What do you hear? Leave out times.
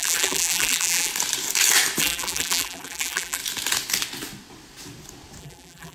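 Foil wrapper of an Upper Deck hockey card pack crinkling and tearing as it is worked open by hand, a stubborn pack that takes many tries.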